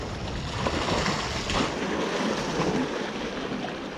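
Small waves washing and splashing against jetty rocks, with wind on the microphone.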